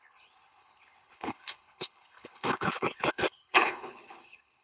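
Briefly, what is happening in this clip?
A stainless steel kettle set down on a camp stove's metal grate with one sharp clank that rings briefly.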